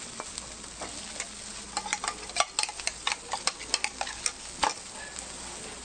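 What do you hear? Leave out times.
Food sizzling steadily on a flat-top steel griddle.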